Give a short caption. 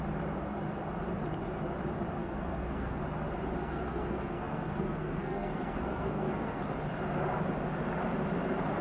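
AH-64 Apache and OH-58D Kiowa military helicopters flying past in formation: a steady drone of rotors and turbines that grows a little louder over time.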